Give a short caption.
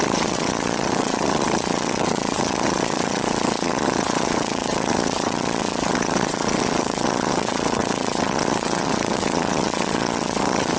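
Domestic cat purring.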